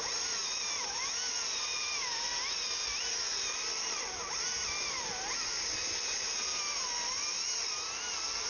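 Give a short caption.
Chainsaw run at full throttle in about six long bursts, its pitch wavering under the load of cutting, dropping back to a lower, quieter running in short gaps between cuts.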